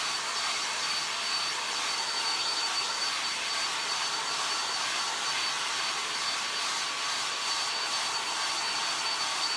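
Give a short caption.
Handheld hair dryer running steadily: a constant blowing rush with a thin high whine over it.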